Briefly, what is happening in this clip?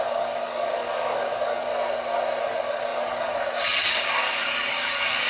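M.T.H. 384E Blue Comet model steam locomotive's sound system playing a steady steam hiss over a low electrical hum while standing.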